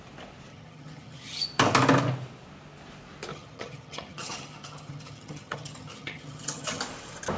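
A large 400 mm PVC pipe section being handled on a concrete walkway. There is one loud bump about one and a half seconds in, then scattered light knocks and scuffs.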